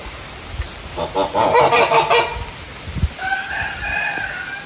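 Farmyard fowl calling: a quick run of repeated calls about one and a half seconds in, then one longer held call near the end.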